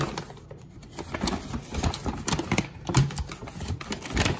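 Brown paper bag rustling and crinkling, with plastic ingredient packets, as a hand rummages inside it: irregular crackles and clicks.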